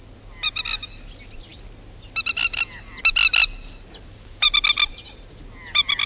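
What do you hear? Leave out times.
Spur-winged plover calling over and over.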